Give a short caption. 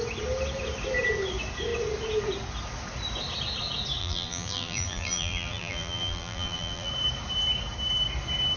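Small birds chirping and trilling.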